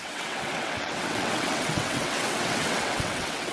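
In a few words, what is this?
wind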